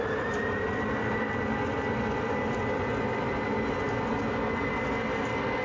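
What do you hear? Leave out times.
Airbus A320-200's twin CFM56 jet engines at takeoff power as the airliner accelerates down a wet runway.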